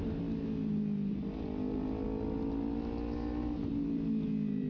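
Kawasaki Ninja 250 FI parallel-twin engine breathing through an Austin Racing aftermarket exhaust, pulling under acceleration while riding. Its pitch climbs, drops at an upshift about one and a half seconds in, climbs again and drops at a second shift about four seconds in, with wind rush underneath.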